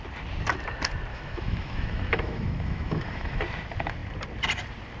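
Wind rumbling on the microphone, with about half a dozen short, sharp taps and clicks scattered through.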